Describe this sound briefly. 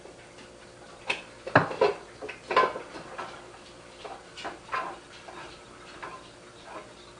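Utensil knocking and clinking against a pot and its glass lid while the food is stirred.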